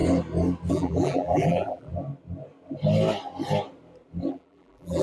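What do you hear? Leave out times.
A lawn-care machine's small engine running just outside, heard through the walls of a thinly insulated new house, coming and going in uneven surges with brief lulls.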